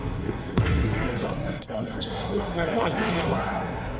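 Basketball bouncing and knocking on a hardwood gym floor, with a few sharp knocks in the first half and several brief high squeaks, in a large echoing gym with voices chattering in the background.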